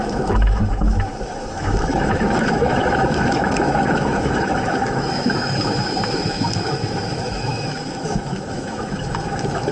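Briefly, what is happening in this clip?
Scuba diver's regulator underwater: exhaled bubbles gurgle in repeated breaths.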